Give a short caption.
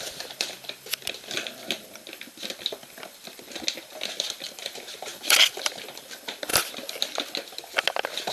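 Plastic bag crinkling and crackling in irregular bursts as a Siberian husky puppy bites and tugs at it.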